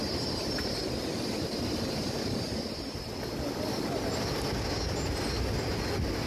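Steady rushing noise of a steaming geothermal fumarole field, with wind gusting on the microphone and a steady high hiss over it.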